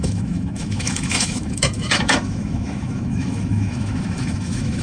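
Hands handling and folding a spring roll wrapper around the filling and cheese: soft rustling and three short clicks about two seconds in, over a steady low hum.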